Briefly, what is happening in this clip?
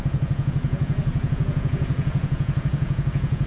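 Yamaha XSR155's single-cylinder engine heard on board, running at low speed in traffic.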